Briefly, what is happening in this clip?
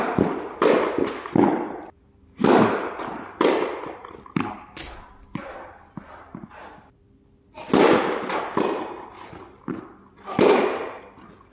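Tennis balls struck by racquets and bouncing on the court, a quick irregular run of sharp hits, each ringing on briefly.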